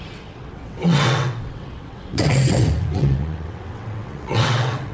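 A weightlifter breathing hard through sumo deadlift reps with a loaded barbell, in three loud, forceful exhalations spaced a second and a half to two seconds apart. The loudest, about two and a half seconds in, opens with a sharp knock.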